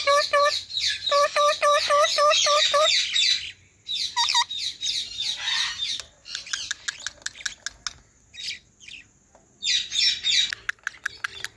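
Alexandrine parakeets chattering at their reflection. Runs of quick, evenly repeated notes fill the first three seconds, then come harsher calls, a fast string of sharp clicks about halfway through, and more chatter mixed with clicks near the end.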